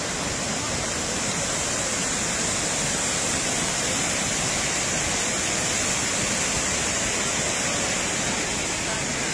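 Muddy floodwater torrent rushing past in a steady, unbroken rush.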